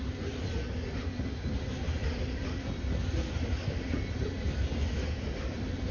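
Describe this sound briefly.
Loaded coal hopper cars of a freight train rolling past in a steady heavy rumble, the wheels clicking over the rail joints.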